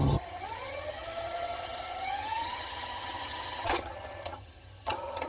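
A single pitched tone glides slowly upward, steps up again and holds. A sharp click comes about three and a half seconds in, and a few short tones with clicks follow near the end before the sound cuts off.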